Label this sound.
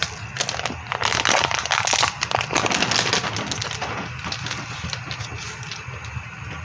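packet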